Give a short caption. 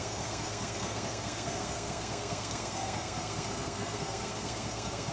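Diesel switcher locomotive's engine idling, a steady low rumble with a fast, even throb.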